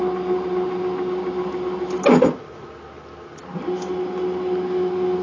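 Stepper motors of a 3018 desktop CNC jogging the table under a dial indicator: a steady whine that stops for about a second past the halfway point, then starts again with a short rising pitch as the axis moves back the other way. A brief vocal sound about two seconds in is the loudest thing.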